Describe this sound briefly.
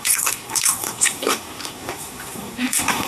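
Close-miked chewing of moist chocolate layer cake with cream-cheese frosting: a steady run of wet smacks and sharp mouth clicks at an irregular pace.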